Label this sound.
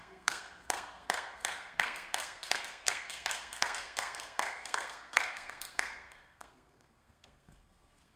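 hand clap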